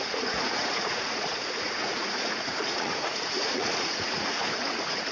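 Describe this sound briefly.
Water rushing and splashing along the hull of a sailing boat under way: a steady wash with small irregular splashes.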